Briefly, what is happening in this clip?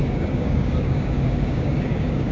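Airliner cabin noise during descent: a steady low rumble of engines and airflow, even throughout.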